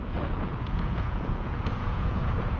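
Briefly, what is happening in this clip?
Wind buffeting the camera's microphone while cycling along a paved path, with tyre rolling noise and small knocks from bumps.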